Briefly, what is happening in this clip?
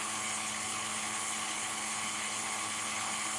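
Sandblasting cabinet: a steady electric hum.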